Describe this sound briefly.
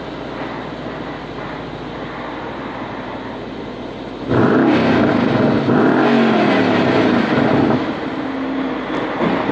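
Mercedes-Benz E63 AMG's twin-turbo V8 heard through its quad exhaust.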